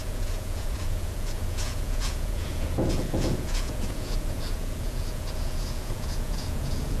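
Small round paintbrush loaded with poster colour paint stroking and dabbing on hot-pressed watercolour paper: a run of short, soft scratchy strokes, with a fuller, duller rub about three seconds in.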